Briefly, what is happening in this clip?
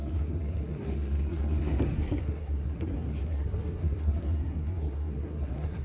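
Steady low rumble of a coach bus heard from inside its passenger cabin, a constant drone with a few steady humming tones above it.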